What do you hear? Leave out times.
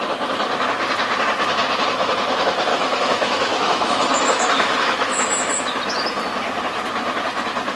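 ČSD class 498.1 'Albatros' steam locomotive working hard under a heavy exhaust, its steady chuffing mixed with the rumble of the train on the rails.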